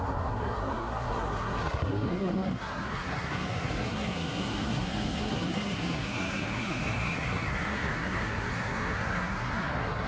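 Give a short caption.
Loud rushing wind over a wingsuit flyer's camera in flight.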